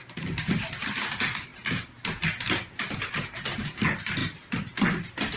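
A small dog's claws clicking and tapping rapidly and irregularly on a hardwood floor as it trots and scampers about, with duller knocks of its paws among the clicks.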